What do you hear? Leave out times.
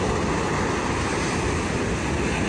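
Ocean surf breaking and washing up a sandy beach.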